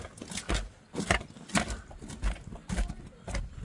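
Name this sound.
shovel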